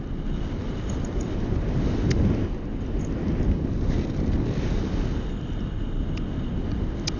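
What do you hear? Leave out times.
Wind buffeting an action camera's microphone in paraglider flight: a loud, rough rumble that swells and eases, with scattered faint ticks.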